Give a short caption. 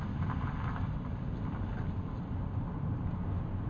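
A car driving at a steady speed, heard from inside the cabin: a steady low rumble of engine and tyres on the road.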